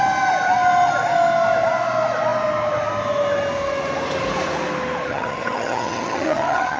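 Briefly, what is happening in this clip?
Fire truck sirens: a wailing siren sweeps slowly up and down in pitch.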